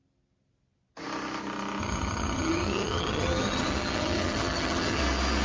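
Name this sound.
vacuum motor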